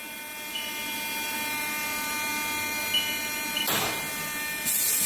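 Haas VF-2SS vertical machining center running with a steady hum during a spindle-probe check. A sharp clunk comes about four seconds in, then a burst of hiss near the end.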